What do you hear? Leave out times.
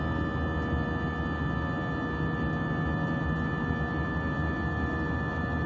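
Steady cabin noise of a jet airliner in flight, heard inside the cabin: the turbofan engines' constant roar with a few steady whining tones over it.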